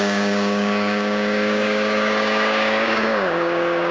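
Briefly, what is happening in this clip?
Peugeot 106 Rallye racing car's engine pulling hard at high revs, its pitch held high and slowly climbing.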